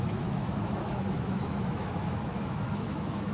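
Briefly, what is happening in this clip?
Steady low rumble of outdoor background noise with no distinct event.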